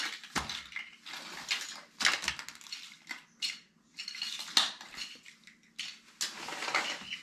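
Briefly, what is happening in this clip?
Small plastic toys clattering and rattling against each other as a child rummages through a pile of them on the floor.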